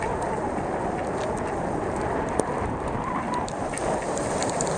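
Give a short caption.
Wind rushing over the microphone of a helmet camera, with the hiss of skis on snow, during a run downhill.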